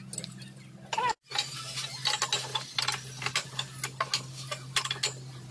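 Quick, irregular clicks and light metallic taps from a metal borewell column pipe and its clamp being handled as a submersible pump is lowered, over a faint steady hum.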